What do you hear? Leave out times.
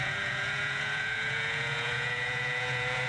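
600cc micro sprint car's motorcycle-derived engine, heard from on board, running hard lap after lap.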